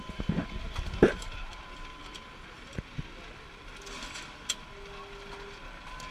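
Factory assembly-line background: a steady machine hum with a faint steady tone, a few sharp clicks and knocks from parts being handled, and voices in the first second or so.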